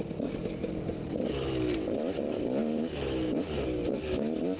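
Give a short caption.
Dirt bike engine revving up and down again and again as the throttle is opened and closed.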